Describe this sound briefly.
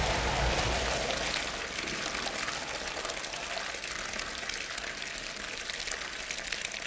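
Hot wort pouring from the brew kettle's tap into a stainless steel settling tank.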